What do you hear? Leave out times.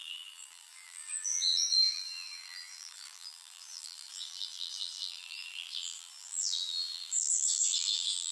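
Several songbirds singing and chirping.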